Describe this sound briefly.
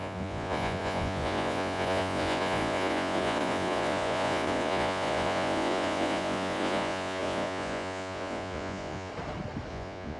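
A Sanyo Electric Railway electric train passing close by.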